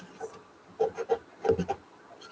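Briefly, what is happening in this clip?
Pastel pencil scratching over clear-gesso-coated watercolour paper in short, faint strokes and small taps.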